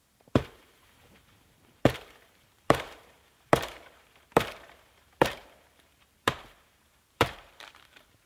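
An axe chopping limbs off a dead, downed pine: about nine sharp strikes, roughly one a second, each trailing off briefly.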